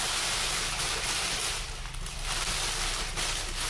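Clear plastic bag crinkling and rustling as it is handled around a power tool, swelling and fading unevenly.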